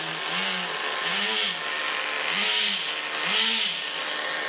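Exceed Forza RC buggy's nitro glow engine running with the glow igniter still attached, its pitch rising and falling about once a second.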